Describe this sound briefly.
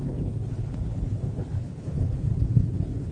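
Thunderstorm: thunder rumbling over steady rain.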